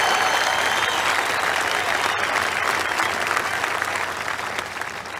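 A large audience applauding, the clapping slowly dying away toward the end.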